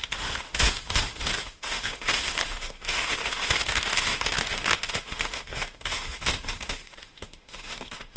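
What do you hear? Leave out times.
Hands rolling sugar-coated cranberries around on a parchment-lined sheet pan: the parchment paper crinkles and rustles as the berries roll and tick against each other.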